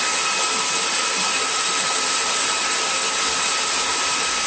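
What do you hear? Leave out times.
Laser welding machine running during a weld.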